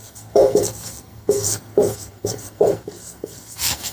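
Marker pen writing on a whiteboard: a series of short strokes, about two a second.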